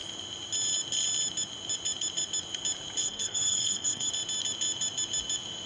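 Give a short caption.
Electrosmog meter's audio output sounding a steady high-pitched buzzing tone, overlaid with stretches of rapid pulsed chatter that start and stop, Morse-like: the meter rendering a pulsed radio signal it is picking up in the 300 MHz–3 GHz band.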